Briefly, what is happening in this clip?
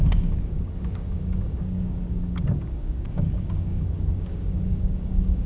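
A small boat motor humming steadily, its pitch shifting now and then, over a low rumble, with a few sharp clicks.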